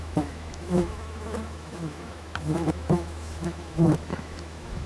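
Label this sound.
fly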